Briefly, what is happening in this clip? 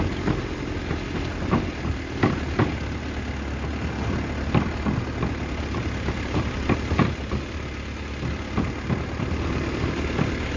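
Truck engine running steadily at low speed on a rough dirt track.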